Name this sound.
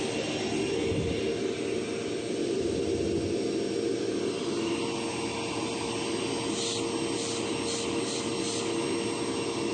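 vacuum cleaner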